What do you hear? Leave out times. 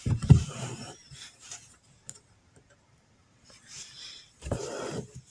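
Embroidery needle and silk thread worked through taut fabric.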